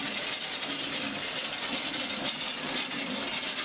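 Water-powered Norwegian millhouse mill running: the millstone turning under its grain hopper with a steady, dense rattling clatter and a low hum.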